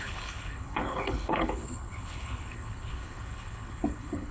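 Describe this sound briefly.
Crossbow being handled while it is cocked and carried.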